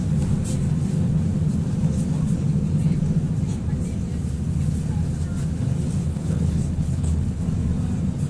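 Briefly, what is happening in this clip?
Pesa Foxtrot tram running at steady speed, heard from inside the car: a continuous low rumble of wheels on rails and the running gear, with a few faint light ticks.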